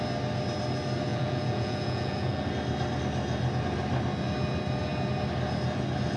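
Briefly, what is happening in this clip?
Cabin noise of a Hughes 500 helicopter in flight: the steady whine of its turboshaft engine over a deep rotor drone.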